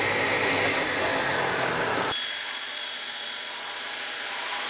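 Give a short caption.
Table saw running and cutting a small block of handle material, a loud, steady whine and rasp.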